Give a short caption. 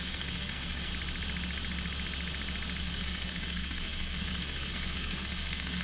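Aircraft engines droning steadily, heard from inside the cockpit: a constant low hum with a higher whine above it that does not change.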